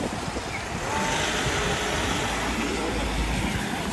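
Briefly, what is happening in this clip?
Busy city street noise heard while walking beside the road.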